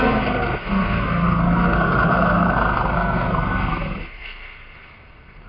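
African forest elephants trumpeting loudly in alarm, a harsh continuous call with a short break about half a second in, stopping about four seconds in. It is their general alarm at a strange elephant, their own reflection in a mirror, as the adults close around the calf.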